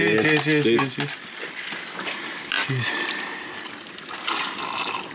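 Several men sipping and swallowing cocktails from cups and glasses just after a toast, with voices trailing off at the start and a single sharp knock a little under three seconds in.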